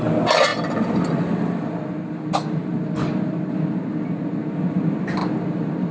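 Steady mechanical hum of a kitchen ventilation fan, with a few short sharp knocks of utensils spread through it.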